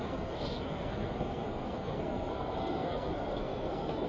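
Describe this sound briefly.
Sea surf washing over and draining off a rock platform: a steady rush of water.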